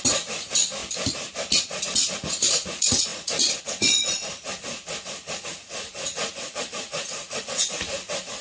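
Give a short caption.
Latex balloon being rubbed quickly back and forth against hair to build up static charge: a fast, rhythmic scratchy rubbing.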